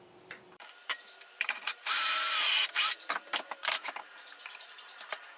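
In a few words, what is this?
drill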